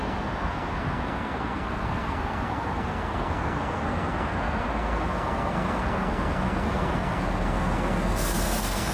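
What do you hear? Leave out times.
Road traffic at a city junction: cars and vans running and passing steadily.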